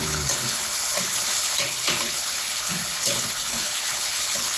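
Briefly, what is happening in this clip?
Chopped onions and tomatoes sizzling in hot oil in a steel pot, stirred with a metal fork that clinks and scrapes against the pot now and then.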